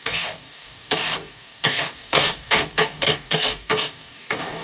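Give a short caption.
Metal bench scraper chopping and scraping egg on a hot steel flat-top griddle for fried rice.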